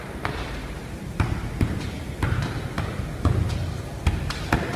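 A football being juggled: short thuds of the ball against foot and knee, about two touches a second in an uneven rhythm.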